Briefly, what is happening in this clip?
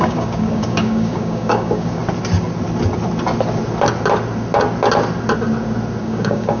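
Screwdriver loosening screws on a sheet-metal machine back panel.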